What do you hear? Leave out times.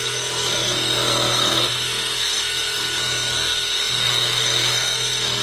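Large electric motor running with a steady hum and whine while a hand-held tool scrapes against its spinning shaft end.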